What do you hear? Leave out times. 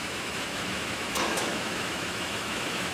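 Electric blower of a homemade tornado-vortex rig running up to speed.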